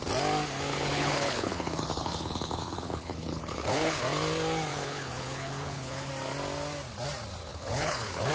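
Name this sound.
chainsaw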